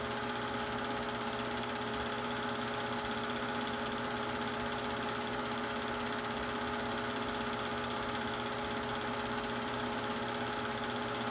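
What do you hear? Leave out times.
Super 8 film projector running: a steady motor hum and whir that does not change.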